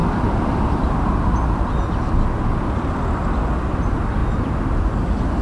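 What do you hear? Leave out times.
Steady outdoor background noise, a low rumble with a hiss above it, at an even level throughout.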